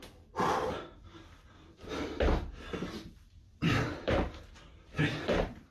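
Squat jumps in trainers on a wooden floor: a landing thud with a hard breath about every second and a half, some four times.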